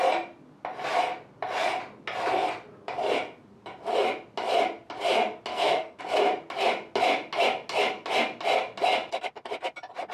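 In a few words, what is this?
hand file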